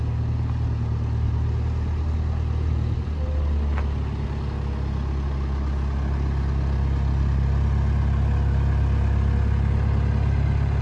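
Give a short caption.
Farm tractor engine running steadily while towing a boat trailer.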